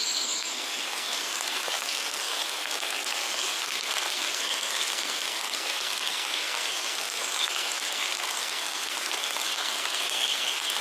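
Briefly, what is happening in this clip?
Steady rain falling in a forest, a dense even patter of drops on leaves.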